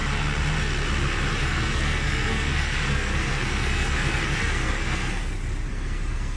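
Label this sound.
drone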